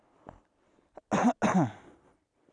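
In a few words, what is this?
cough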